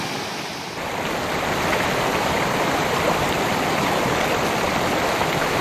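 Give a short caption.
Mountain stream rushing, a steady wash of flowing water.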